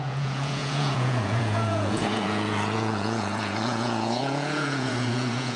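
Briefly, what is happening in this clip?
Hillclimb race cars passing one after another at speed, each engine note climbing and dropping repeatedly as the cars accelerate and shift gear through the bends.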